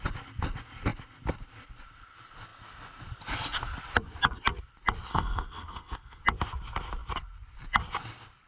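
Rapid, irregular sharp clicks and knocks over a low rumble: handling noise from a body-worn camera jostled as a surf angler moves with his rod.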